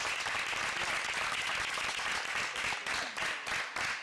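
A small audience applauding by hand. The clapping is a dense patter at first, then thins into scattered single claps from about three seconds in.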